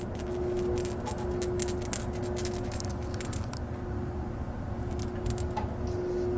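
Light, rapid jingling and clicking, dense for the first half and then only now and then, over a steady hum.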